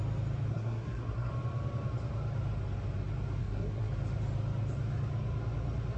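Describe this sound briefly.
Volvo B9TL double-decker bus heard from inside the passenger cabin while driving: the six-cylinder diesel engine's low drone, with a driveline whine that rises and falls in pitch several times as the bus accelerates and changes gear.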